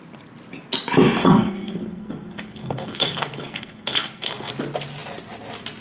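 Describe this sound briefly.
Small clicks and taps of tableware being handled: a drinking glass, cutlery and a foil-lined tray.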